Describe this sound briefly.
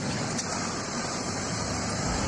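Engine and road noise of a vehicle driving, heard from inside the cab.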